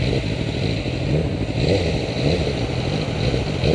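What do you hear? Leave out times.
Sport motorcycle engine idling steadily, with two spells of quick repeated throttle blips, each rev rising and dropping straight back to idle.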